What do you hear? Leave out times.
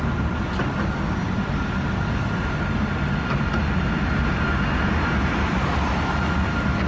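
A Dubai Tram light-rail train passing close by.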